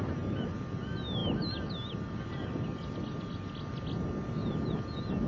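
Small birds chirping and whistling over a steady low outdoor rumble, with quick curling whistles and short chirps scattered through.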